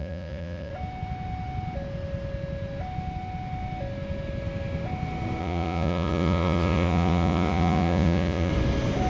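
Railway level-crossing warning signal sounding a steady two-tone alarm, switching pitch about once a second. About halfway in, a KAI diesel-electric locomotive and its passenger train pass close by, and their rumble builds to its loudest a couple of seconds later.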